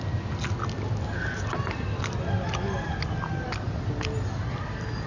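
Close-up eating sounds: chewing and wet lip smacks, scattered clicks and pops as tender pork rib meat is pulled apart by hand and eaten.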